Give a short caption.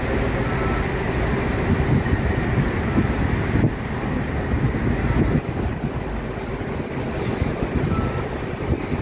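A city bus running steadily while standing at a bus stop.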